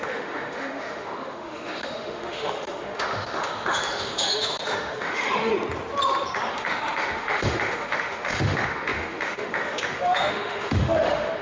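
Table tennis balls clicking off bats and tables, a rally's quick clicks building up in the second half, over a murmur of voices in a sports hall.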